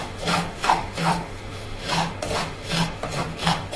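Wooden spatula stirring and scraping dry semolina (rava) around a nonstick pan as it is roasted, a rhythmic rasping scrape about three strokes a second.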